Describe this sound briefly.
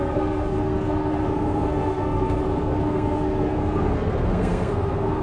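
MCW Metrobus double-decker bus heard from inside the saloon while driving, a steady engine and driveline drone with a held whine.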